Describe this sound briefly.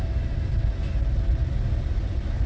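Inside a car's cabin in heavy rain: a steady low engine and road rumble.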